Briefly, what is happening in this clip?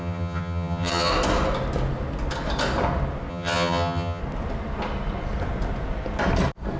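Wire budgie cage door and bars being worked loose by hand.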